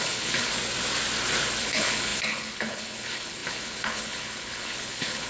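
Chopped vegetables sizzling steadily as they sauté in oil in an enameled Dutch oven. A wooden spoon stirs them, knocking and scraping sharply against the pot several times at uneven intervals.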